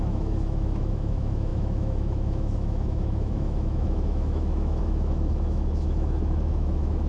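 Cessna 172's piston engine and propeller running steadily, heard from inside the cabin: a constant low drone with a few steady hum tones over it.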